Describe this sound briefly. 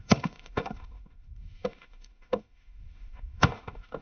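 Firewood being handled and broken: sharp wooden cracks and knocks at irregular intervals.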